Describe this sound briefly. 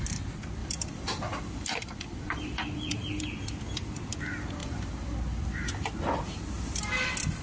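Hand tools clinking and clicking against metal engine parts while the timing-belt tensioner is worked on, in short scattered taps.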